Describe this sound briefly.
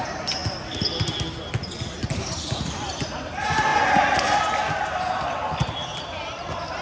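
Players' voices calling and chatting in a large reverberant sports hall, with scattered sharp ball thumps and bounces on a hard court floor.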